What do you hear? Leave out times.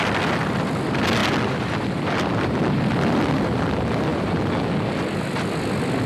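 Steady rush of wind on the microphone mixed with the drone of a running vehicle, heard from a moving vehicle, swelling and easing a little without a break.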